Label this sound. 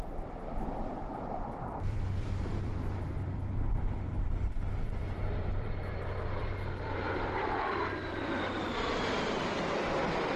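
propeller aircraft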